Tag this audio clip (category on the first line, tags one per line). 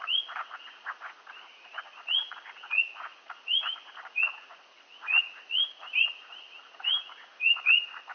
Soundscapes > Nature
croak
night
toads
whistle
nature
midnight
birds
frogs
pond
chirrup
chirps
marsh
swamp
calls
insects
wetlands